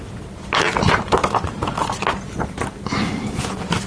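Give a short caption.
Card inserts and paper booklets being handled: faint rustling and crinkling with a few sharp taps and clicks.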